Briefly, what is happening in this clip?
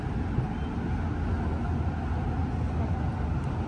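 Interior of a Kinkisharyo P3010 light rail car running at speed: a steady, loud low rumble from the wheels and running gear.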